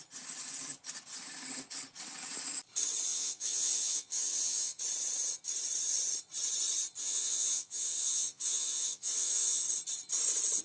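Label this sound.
wood lathe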